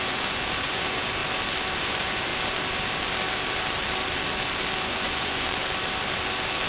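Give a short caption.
Steady electrical hiss with a faint constant hum from the recording chain, not sound from the scene. It does not change while the quadcopter climbs, so the motors are not heard.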